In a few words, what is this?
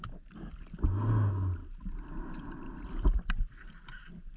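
water splashing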